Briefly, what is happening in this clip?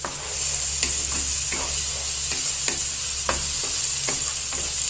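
Chopped onions and garlic sizzling in oil in a nonstick frying pan, with a steady hiss, while a wooden spatula stirs them, scraping and tapping the pan in many short irregular clicks.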